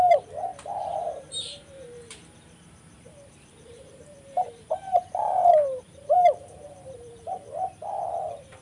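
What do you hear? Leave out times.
Spotted dove cooing.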